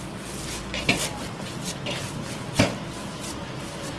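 Soft cornmeal dough being kneaded by hand in a bamboo wooden bowl: light handling and squishing, with two soft thumps of the dough against the bowl, about a second in and nearly three seconds in, the second one louder.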